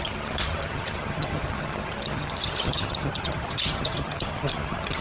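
Dry, spiny nickernut (Caesalpinia) seed pods being handled and pried open by hand close to the microphone: irregular small clicks and crackles over a steady rustling hiss and low handling bumps.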